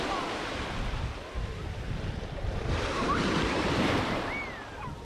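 Small sea waves breaking and washing over the shallow shore, with wind buffeting the microphone. The wash swells louder about three seconds in and eases off near the end.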